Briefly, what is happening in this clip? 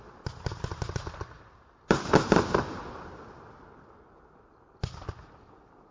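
Cube Fireworks Galaxy Defender 30-shot barrage cake firing.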